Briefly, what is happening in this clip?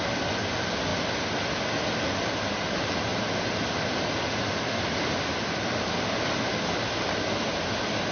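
River in flood, swollen by a night of torrential rain, rushing fast over rocks.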